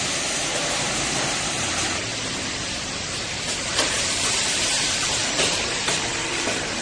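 Steady machine noise of an automated robotic palletizing and roller-conveyor line, with several short clicks or clacks in the second half.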